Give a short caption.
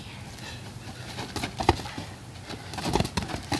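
Padded boxing gloves striking during sparring: a series of irregular dull thuds and slaps, a few of them sharper and louder.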